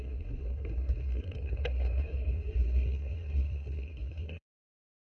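Wind and road rumble on the microphone of a camera on a moving bicycle, heavy and steady, with one sharp click about one and a half seconds in. The sound cuts off suddenly about four seconds in.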